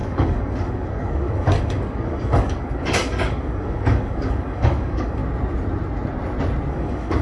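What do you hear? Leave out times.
Wooden passenger carriage of the Hythe Pier Railway's electric third-rail train, heard from inside while it runs along the pier. A steady low rumble from the wheels on the track, with irregular sharp clicks and knocks from the wheels and the rattling wooden body.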